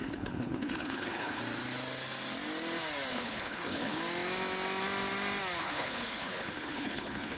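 Partner 350 two-stroke chainsaw engine pull-started and running. It is revved, drops back, then held at high revs for a second or two before falling back to idle. With its clogged muffler replaced, it takes full throttle without stalling and settles to a slightly high idle.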